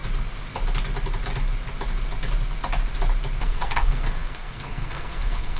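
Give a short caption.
Computer keyboard typing: a steady run of light key clicks.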